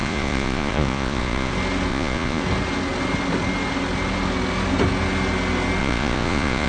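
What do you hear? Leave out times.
Bobcat S650 skid-steer loader's diesel engine running steadily.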